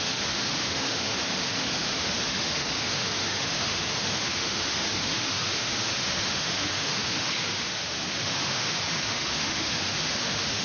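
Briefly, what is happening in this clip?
Steady loud din of a trawler's fish-processing deck: conveyor and processing machinery running with water pouring and splashing, over a faint low hum.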